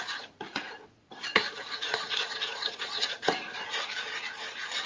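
Spoon stirring and scraping a thick yogurt-based green masala paste around a glass bowl, mixing in salt and tandoori masala powder. There are a few sharp clicks of spoon against glass, and a brief lull about a second in.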